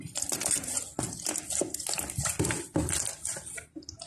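Slime with clay mixed into it, kneaded and pressed by hand: a run of irregular sharp clicks and crackling squishes. The slime is still stiff from the added clay.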